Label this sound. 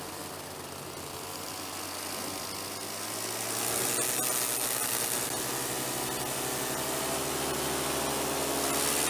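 paramotor engine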